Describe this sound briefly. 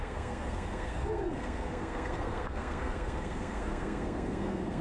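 Motorcycle engine running under way on a rough crushed-stone macadam track, mixed with a dense rumble of noise.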